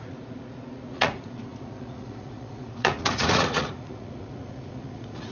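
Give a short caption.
Pepsi vending machine with an elevator-type lift delivering a bottle of Gatorade over a steady hum, with two brief motor whines.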